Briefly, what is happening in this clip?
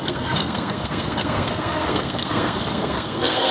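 Freight train passing with steady rolling noise and wheel clatter.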